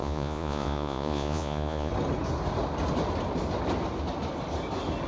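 A Maxwell Waltzer running at speed, heard from inside a spinning car: a loud, steady rumble and clatter of the platform rolling round its track.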